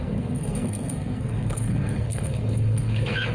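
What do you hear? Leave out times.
Bengal kittens playing on a tiled floor: scattered light clicks and taps of paws and claws.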